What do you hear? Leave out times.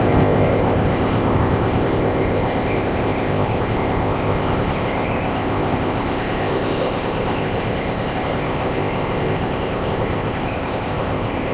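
Steady machine noise from a running PVC coil mat extrusion production line.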